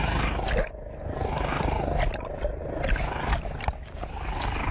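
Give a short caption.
Water churning and splashing over a head-mounted camera as it goes in and out of the lake under a hovering helicopter's rotor wash.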